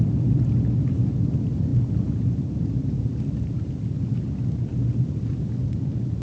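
A low, steady rumble with nothing distinct on top of it and no speech.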